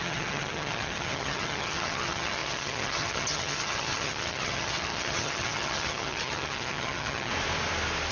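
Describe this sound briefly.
Scania K230UB bus heard from inside the cabin while driving: its Scania DC9 five-cylinder diesel and ZF Ecomat automatic gearbox run with a steady low hum. The hum sits under a constant hiss of rain and wet road.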